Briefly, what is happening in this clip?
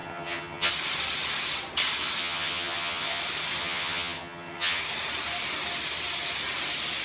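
Compressed-air paint spray gun hissing in three trigger pulls.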